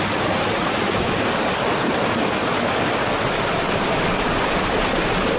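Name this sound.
waterfall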